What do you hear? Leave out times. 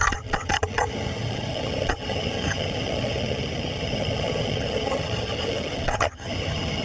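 Ice tools hooking and scraping on rock during dry tooling.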